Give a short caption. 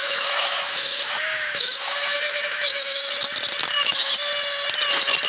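Cordless die grinder running a burr through an oil passage in a 1G-FE engine's oil pump housing, enlarging the passage for better oiling. A steady high motor whine with grinding noise that dips briefly as the burr bites.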